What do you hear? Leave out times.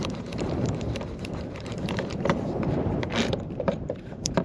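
Hand screwdriver working screws out of a metal solar-panel mounting bracket on a camper roof: irregular clicks, ticks and metal scraping. A low gusty rumble of wind on the microphone runs underneath.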